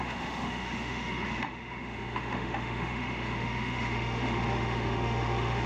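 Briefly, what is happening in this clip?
JCB 3DX backhoe loader's diesel engine running steadily under load while the backhoe digs and loads soil.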